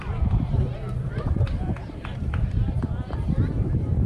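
Several voices shouting and cheering over one another, spectators and players yelling while a batted ball is in play at a youth baseball game, over a low steady rumble.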